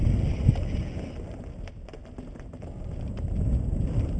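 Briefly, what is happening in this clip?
Wind buffeting the microphone of a helmet-mounted camera, with mountain bike tyre noise on a dirt trail during a fast descent.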